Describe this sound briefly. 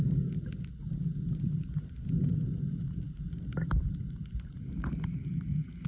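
Muffled underwater sound from a camera held just below the surface.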